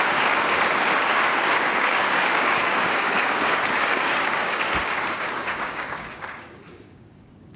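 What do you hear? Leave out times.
Audience applauding in a large room.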